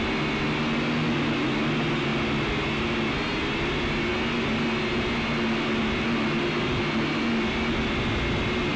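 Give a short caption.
Syma X5C quadcopter's four small brushed electric motors and propellers whirring steadily in flight, heard close up through its onboard camera. Several whining tones waver slightly up and down as the motor speeds shift to keep it in the air.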